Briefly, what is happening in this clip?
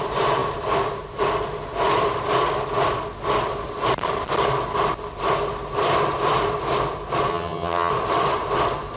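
Wood-fired narrow-gauge steam locomotive working hard up a grade.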